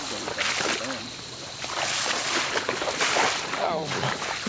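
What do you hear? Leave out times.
Swamp water sloshing and splashing as people wade through it.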